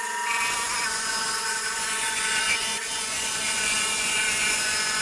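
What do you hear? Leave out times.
Wood lathe running with a steady motor whine while a hand-held turning tool cuts a spinning wooden handle blank, making a continuous scraping hiss as shavings come off.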